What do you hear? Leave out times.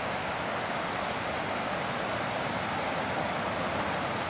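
Steady, even rush of the flooded Skunk River's water, with no breaks or gusts.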